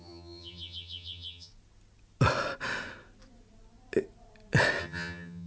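Birds chirp in short rapid trills, then a person takes three loud, sharp gasping breaths about a second or two apart, the first and last trailing off.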